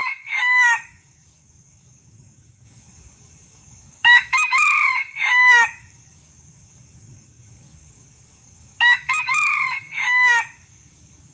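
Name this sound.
junglefowl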